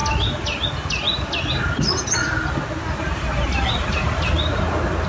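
A small bird calling in two bouts of short, swooping chirps repeated several times a second, over a low steady background rumble.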